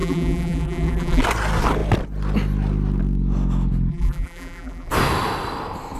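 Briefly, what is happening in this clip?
2006 Yamaha R1 sport bike's inline-four engine pulling hard.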